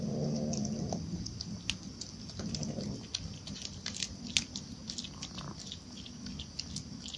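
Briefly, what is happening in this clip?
Orange-and-white domestic cat chewing a freshly caught rodent.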